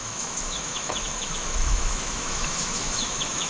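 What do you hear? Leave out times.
A steady high-pitched insect drone of cicadas or crickets.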